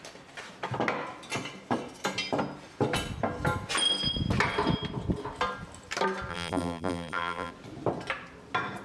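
Old steel exhaust pipes and muffler of a Chevrolet Niva clanking and ringing as they are worked loose and taken down, a run of irregular metal knocks and clinks, busiest a few seconds in.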